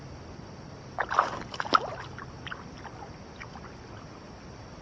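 Knocks and rattles of gear handled on a fishing kayak: a short clatter about a second in, then a few light clicks.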